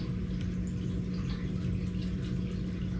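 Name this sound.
background hum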